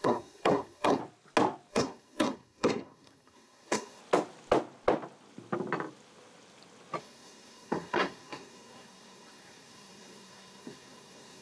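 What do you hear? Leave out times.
Hammer nailing wooden deck boards.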